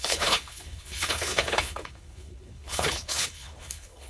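Soft rustling of paper pattern pieces and fabric being handled on a table, three brief scrapes over a low steady hum.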